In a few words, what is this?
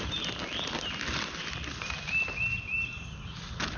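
bird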